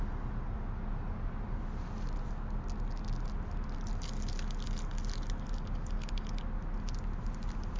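Steady low rumble inside the cabin of a Ford car idling in stopped traffic, with light irregular clicks and crackles starting about two seconds in.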